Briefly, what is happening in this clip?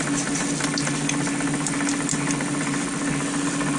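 Small electric motor of a tumbler cup turner running with a steady low hum, with a few faint ticks scattered over it.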